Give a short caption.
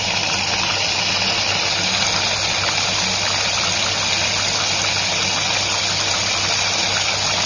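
Wyss Mirella Universal 2000 washing machine filling: warm water rushing steadily through its detergent dispenser drawer, with a steady low hum underneath.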